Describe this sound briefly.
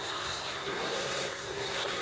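Slot car running along a plastic track.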